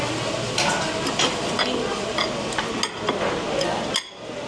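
A metal spoon clinking against a ceramic soup bowl and dishes, several scattered sharp clinks, over the steady chatter of a busy dining room. The sharpest clink comes near the end, and the background drops away briefly after it.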